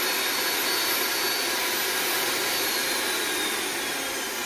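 Makita LC1230 slow-speed metal cutting saw with a 305 mm carbide-tipped blade running free with no load: a steady, even motor whine. About three seconds in the whine begins to fall as the trigger is let go and the blade spins down.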